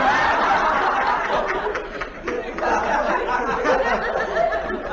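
Audience laughing loudly at a joke's punchline. The laughter ebbs, swells again about halfway through, and dies down near the end.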